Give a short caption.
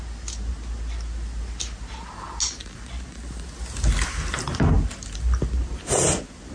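Handling of small objects and packaging.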